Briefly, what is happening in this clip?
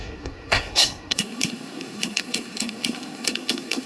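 A kitchen knife chopping a green chili pepper on a plastic cutting board.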